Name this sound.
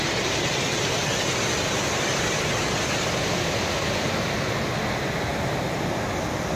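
river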